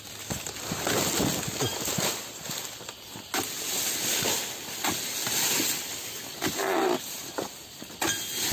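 Repeated sharp chopping strikes of a dodos, a chisel blade on a long pole, jabbed into the base of an oil palm's fronds and fruit-bunch stalks, about nine blows at irregular intervals with rustling between.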